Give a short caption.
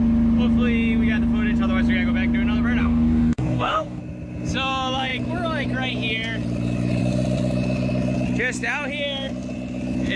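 Voices talking over the steady hum of a car engine running.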